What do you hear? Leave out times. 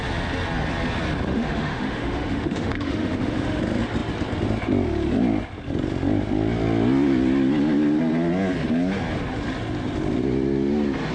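Off-road dirt bike engine, heard close up from the rider's helmet, revving hard and continuously.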